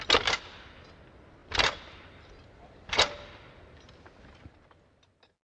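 Sharp impacts from a military precision drill team: three loud strikes about a second and a half apart, the first one doubled, then a few faint clicks. The sound cuts off abruptly near the end.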